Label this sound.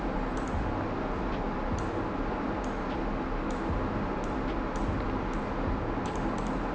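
computer mouse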